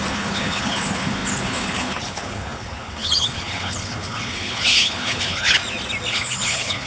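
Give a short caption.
Western corellas calling with a scatter of short high notes.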